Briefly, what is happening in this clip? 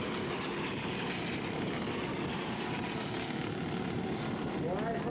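Racing kart engine running under a steady rush of noise.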